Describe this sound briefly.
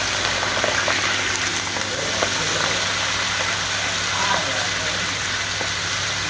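Whole green chilies deep-frying in a kadhai of hot oil: a steady, dense sizzle and crackle of hard-bubbling oil.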